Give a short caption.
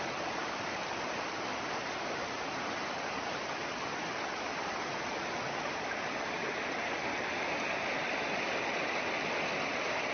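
Shallow river running over rocks and stones, a steady rush of water.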